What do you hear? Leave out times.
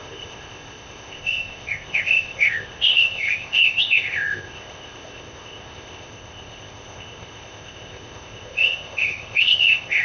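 Red-billed leiothrix (Pekin robin) singing.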